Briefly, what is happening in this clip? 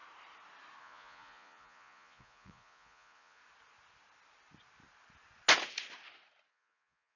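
A few sharp metallic clicks as the bolt-action Savage Model 10 FCP-K is worked and a round is chambered.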